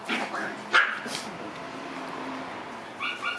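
Shiba Inu puppies yipping. The loudest sharp sound comes about half a second in, and two short, high yips follow in quick succession near the end.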